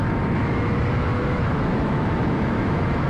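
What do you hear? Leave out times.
Honda CBR600RR inline-four engine under way, with heavy wind rush on the helmet mic. Its pitch falls briefly.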